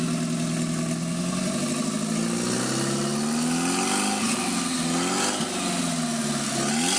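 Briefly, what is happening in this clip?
Audi S3 1.8-litre 20-valve turbocharged four-cylinder running with no exhaust fitted.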